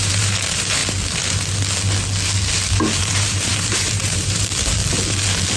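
Fried rice and leafy greens sizzling in a hot non-stick pan, stirred and turned with a silicone spatula, giving a steady hiss with faint scrapes. The greens are being cooked until they wilt.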